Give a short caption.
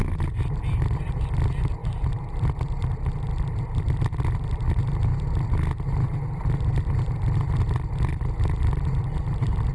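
Wind rumbling loudly and unevenly on the microphone of a camera mounted on a road bike riding at speed, a constant low buffeting with a fainter hiss of road noise above it.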